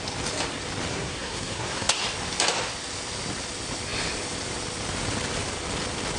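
Saucepan of water at a rolling boil on a gas stove, a steady bubbling hiss, with a few sharp metal clinks as the lid is lifted off and salt is spooned in.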